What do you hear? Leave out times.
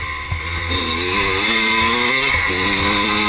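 Dirt bike engine running steady and low.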